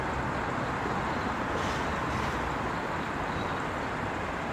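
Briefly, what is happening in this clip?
Steady road traffic noise from cars and trucks on the adjacent road.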